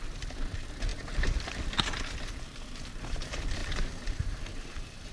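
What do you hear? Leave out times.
Mountain bike riding fast downhill on a dirt trail: a steady heavy rumble from tyres on the ground and wind on the microphone, with scattered sharp clicks and rattles from the bike over bumps.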